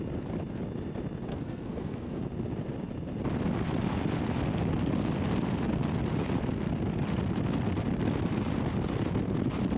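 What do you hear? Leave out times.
125 cc scooter being ridden at road speed: engine drone under wind rushing over the microphone.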